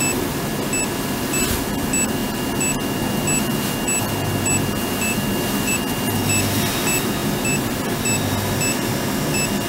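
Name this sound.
ECG monitor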